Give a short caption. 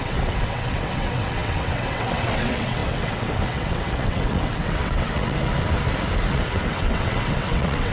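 Small motorcycle engines running.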